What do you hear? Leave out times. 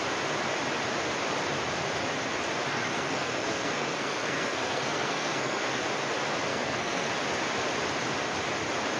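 Heavy typhoon rain pouring steadily onto foliage and a flooded, muddy yard: a loud, even hiss with no letup.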